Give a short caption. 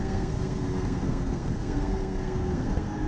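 Kawasaki Ninja H2's supercharged inline-four engine running loud, its pitch falling in steps with short sharp upward jumps, as when slowing through the gears with downshift blips.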